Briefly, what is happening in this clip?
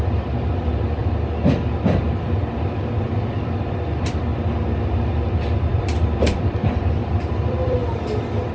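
Electric train running along the track, heard from inside the front car: a steady low rumble from the wheels and running gear, with occasional sharp clicks from the wheels on the rails.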